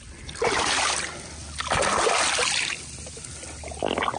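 A hooked black drum thrashing at the surface of shallow bay water, splashing in bursts: about half a second in, loudest around two seconds in, and briefly near the end.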